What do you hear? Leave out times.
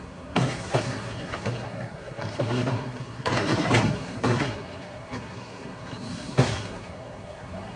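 Garbage truck diesel engine running as the truck pulls up, with a wavering whine.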